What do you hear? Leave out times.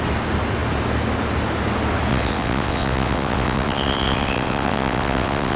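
Steady roar of traffic and car engines, an even noise with a low hum underneath.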